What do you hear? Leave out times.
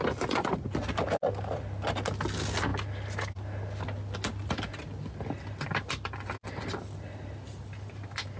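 Paper rustling and crinkling as card stock and adhesive sheets are handled and stuck together, with scattered small taps and clicks.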